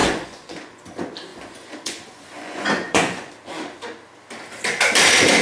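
Household knocks and clatter: a refrigerator door shutting and footsteps across the kitchen. Near the end comes a loud rattling clatter as a one-way pet gate is forced the way it does not open.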